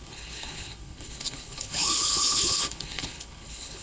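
Light clicks and taps of gloved hands fitting parts of a smartphone being reassembled. About two seconds in comes a short whirr of under a second that rises in pitch as it starts and then wavers.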